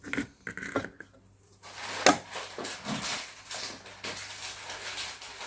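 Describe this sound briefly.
Clear plastic food containers being handled on a counter: a sharp plastic clack as one is set down, a few light knocks.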